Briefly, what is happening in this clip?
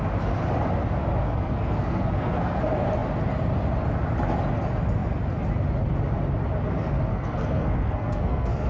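Steady low rumble of city road traffic, unbroken throughout, with indistinct voices faintly in the background.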